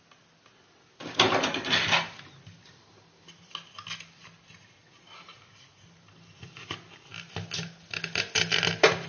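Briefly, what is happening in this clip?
Thin sheet-metal cover of a satellite receiver and its opened case being handled.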